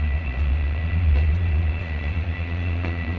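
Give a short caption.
Metra bilevel passenger train rolling past at low speed.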